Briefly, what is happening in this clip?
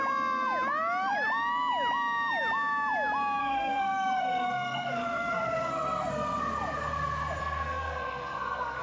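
Fire apparatus sirens on a response.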